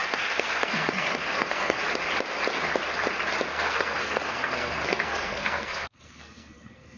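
Audience applauding, a dense spatter of many hands clapping that cuts off abruptly about six seconds in.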